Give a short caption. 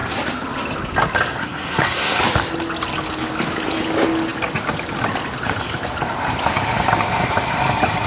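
Transmission fluid trickling in a thin stream from the Nissan Murano's CVT into a drain pan, left to drip out after draining.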